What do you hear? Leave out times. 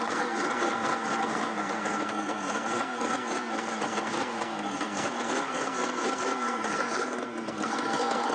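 Polaris XLT snowmobile's two-stroke engine running on the stand, with no cooler in its coolant loop for a heat test.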